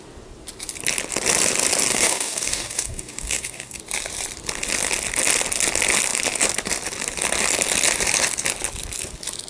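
Clear plastic bags of square resin diamond painting drills crinkling and rustling as they are handled, mostly from about a second in.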